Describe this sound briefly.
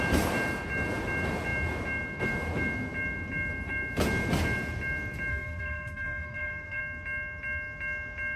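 Autorack freight cars rolling past with clattering wheels.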